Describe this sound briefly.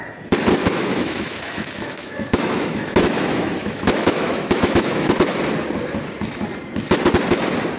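Fireworks and firecrackers going off.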